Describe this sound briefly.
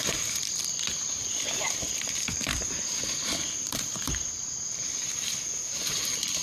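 Insects chirring in a steady high-pitched drone.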